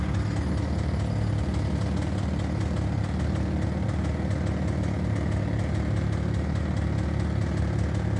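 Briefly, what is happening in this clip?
Jackhammer breaking up street pavement: a rapid, steady hammering that goes on without a break.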